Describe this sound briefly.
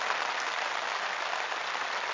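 Heavy rain falling steadily on a camping tent, a dense hiss with single drops ticking now and then.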